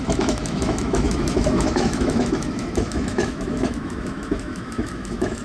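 TWTeam (KOS) EVO 2 low-floor tram passing close by, its running gear rumbling and its wheels knocking over the rail joints and points in an irregular run of sharp clacks. The sound eases off near the end as it moves away.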